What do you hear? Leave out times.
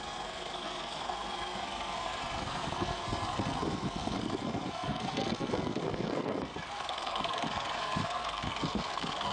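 Jugs Field General football throwing machine running, its spinning wheels and motors giving a steady hum with a high whine, under irregular low thumps.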